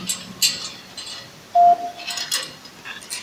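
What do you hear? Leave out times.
Tin clockwork fire-station toy being handled.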